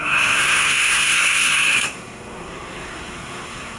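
A draw on a squonk mod's rebuildable dripping atomiser: about two seconds of steady hissing as air is pulled through the bottom airflow past the firing coil, cutting off abruptly, then faint room tone.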